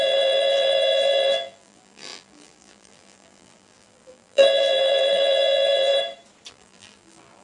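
A phone ringing: a ringtone of about a second and a half, heard twice with a gap of about three seconds between.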